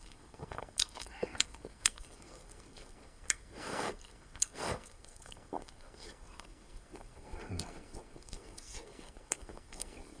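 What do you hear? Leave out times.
A person chewing a mouthful of gochujang-seasoned dried shredded squid, with many irregular sharp mouth clicks and smacks.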